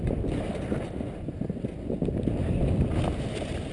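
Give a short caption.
Wind buffeting the microphone of a skier going downhill through deep powder snow, a low, gusty noise throughout.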